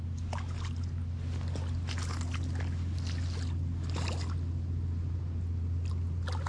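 Footsteps splashing and sloshing in ankle-deep shallow water at the lake's edge, over a steady low hum. The splashes come as short, irregular bursts, with the busiest one near the end.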